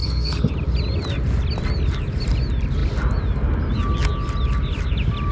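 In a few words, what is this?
bird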